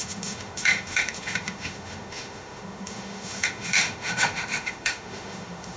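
Knife and fork cutting a meat roll on a ceramic plate: scraping sawing strokes with a few sharp clinks of metal against the plate, about a second in and again near four seconds.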